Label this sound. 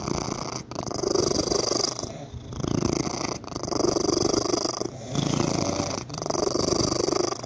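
cat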